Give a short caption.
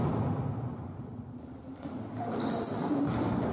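Basketball game echoing in a sports hall: the ball bouncing on the court, sneakers giving short high squeaks, and indistinct shouts from players and spectators.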